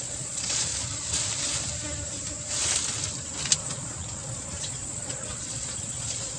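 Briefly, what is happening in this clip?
A steady, high-pitched drone of insects in the undergrowth, holding one even tone throughout.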